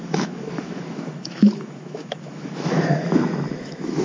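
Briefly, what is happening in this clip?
Boots crunching on packed snow in irregular steps.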